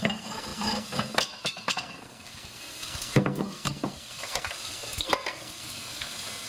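Knocks and clinks of a bowl and metal cans being handled on a kitchen counter, the loudest a bit over three seconds in, over the steady sizzle of onion and green pepper frying in a pan.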